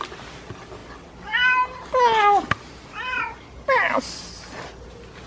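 Goat kids bleating: four short, high calls in quick succession starting about one and a half seconds in, most of them falling in pitch.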